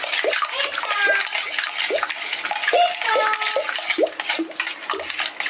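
Steel spoon stirring juice in a stainless steel bowl: the liquid sloshes and gurgles, and the spoon clicks and scrapes against the bowl's sides.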